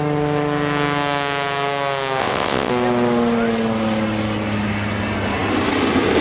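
The Screaming Sasquatch, a Taperwing Waco biplane with a propeller engine and a jet engine mounted underneath, flies past. Its engine and propeller tone drops steadily in pitch from about half a second in to about four and a half seconds in as it passes. A sharp hiss comes near the pass, then a rough rushing noise.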